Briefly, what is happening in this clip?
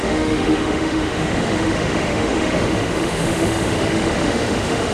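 Electric train running at a station platform, a steady loud rumble of wheels and running gear with a faint drawn-out hum.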